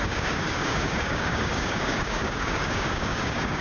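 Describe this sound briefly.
Steady wind rush over the microphone of a camera mounted on a 2005 Honda VFR800 riding at road speed, with the bike's V4 engine running underneath.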